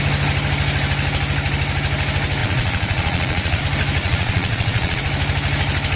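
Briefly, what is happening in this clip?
Horizontal band sawmill running with its band blade sawing lengthwise through a teak log: a loud, steady machine drone under the hiss of the blade cutting the wood.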